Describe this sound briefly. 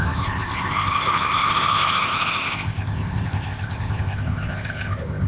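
Electric motor and drivetrain whine of an Axial SCX10 radio-controlled crawler driving over wet leaves and mud, wavering with the throttle.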